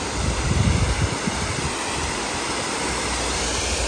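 Steady, even rush of a waterfall and river rapids, with low wind buffets on the microphone about a second in.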